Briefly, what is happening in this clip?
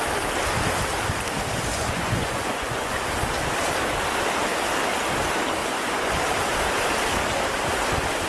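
Shallow, fast creek running steadily over its riffles, a constant rushing. Low rumbles of wind on the microphone come and go several times.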